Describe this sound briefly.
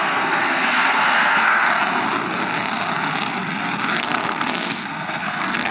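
Jet noise from a Eurofighter Typhoon's twin EJ200 turbofans as it flies past, swelling and fading.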